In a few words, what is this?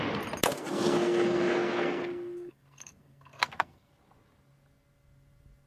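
rifle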